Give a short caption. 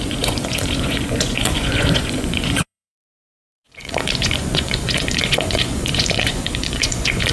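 Thick curry simmering in an electric cooker's stainless inner pot, faintly bubbling with scattered small pops.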